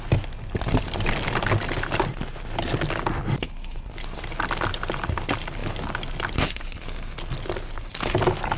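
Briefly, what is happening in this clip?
Hands crushing and crumbling blocks of dyed gym chalk and reformed chalk chunks: a dense run of crunches and crackles.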